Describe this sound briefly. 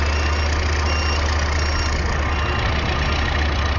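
A Gehl skid steer's engine runs steadily as it pushes snow.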